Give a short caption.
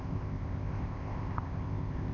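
A procession of motorcycles riding slowly past, many engines running together in a steady low drone.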